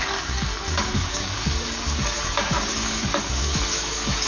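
Ground beef sizzling in a lot of rendered fat in a stainless-steel skillet, with the repeated scrapes and clicks of a spatula stirring it against the pan.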